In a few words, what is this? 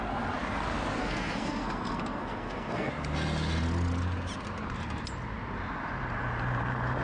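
motorbike engine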